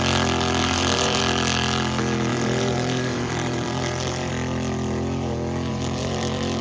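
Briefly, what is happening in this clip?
Mud-racing vehicle's engine held at high revs.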